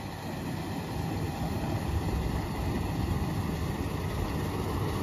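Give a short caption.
John Deere S770 combine harvester running while cutting wheat with its MacDon FlexDraper header.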